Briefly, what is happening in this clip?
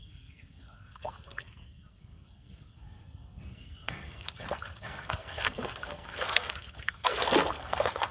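Shallow muddy water sloshing and splashing in irregular bursts as hands grope through it for fish.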